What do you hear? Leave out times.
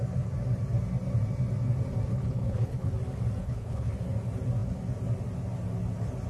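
Ambient 'sound of space' drone track: a steady deep rumbling hum with several held tones layered over it, unchanging throughout and with no beat.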